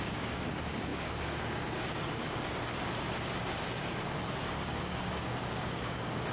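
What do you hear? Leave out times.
Wind buffeting the microphone over choppy harbour water.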